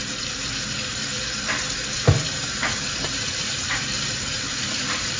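Kitchen faucet running steadily into a metal sink, with hands rubbing under the stream. A few light knocks come through, the loudest about two and a half seconds in.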